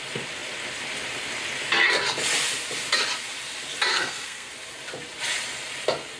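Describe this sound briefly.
Beef and vegetable stir-fry sizzling steadily in a wok over a gas burner.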